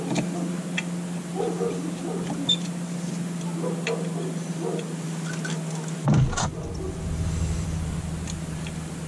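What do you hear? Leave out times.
Small carburetor parts from a Yamaha Grizzly ATV clicking and tapping as they are handled and fitted by hand.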